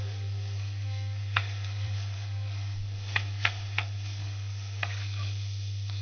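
A seasoning shaker being shaken, giving a few sharp taps and clicks, three of them quick together a little past the middle, over a steady low hum.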